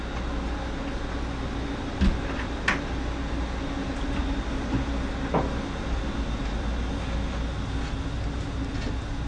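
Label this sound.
cabinet door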